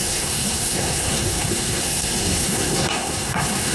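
Hot ghee sizzling in a stainless steel pan around a heap of finger millet flour, a steady frying hiss. About three seconds in, two sharp clicks as a spoon starts stirring the flour against the pan.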